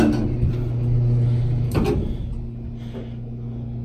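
Dover elevator door operator humming as the car door closes, ending in a loud knock about two seconds in as the door slams shut, then a fainter steady hum.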